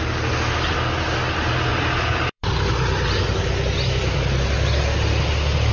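Diesel engine of heavy farm machinery running steadily at low revs. The sound cuts out completely for a moment a little before two and a half seconds in, then carries on.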